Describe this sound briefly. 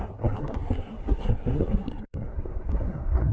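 Mountain bike rolling fast over a loose gravel track: tyres crunching and the bike rattling over stones, with wind buffeting the microphone and many sharp knocks. It ends in a fall into roadside brush, the clatter of the bike going down among the plants.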